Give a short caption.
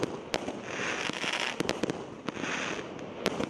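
1-inch, 250-shot consumer firework cake firing a continuous rapid barrage.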